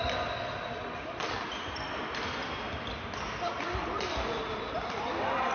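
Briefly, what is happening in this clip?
Badminton doubles play: sharp, irregular hits of rackets on a shuttlecock and players' footfalls on a wooden court, over the steady chatter of many players in a large sports hall.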